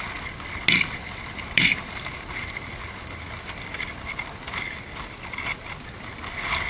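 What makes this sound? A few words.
shotgun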